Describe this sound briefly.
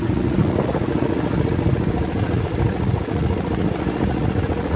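Triumph Scrambler motorcycle engine running steadily while riding, heard from on the bike.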